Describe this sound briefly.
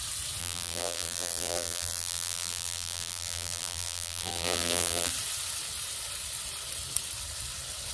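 Food sizzling as it fries in oil in a clay pot over a wood fire, with occasional short scrapes of a wooden spatula stirring it.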